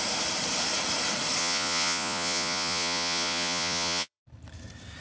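Oxy-fuel cutting torch cutting through steel plate: a loud, steady hiss. It cuts off abruptly about four seconds in, leaving only a quiet background.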